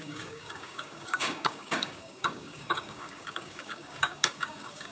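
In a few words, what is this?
spoon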